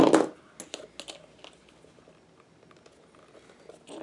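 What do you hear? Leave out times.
Hand saddle stitching through a leather holster: needles pushed through the stitch holes and thread drawn through the leather, with scattered soft clicks and rustles of handling.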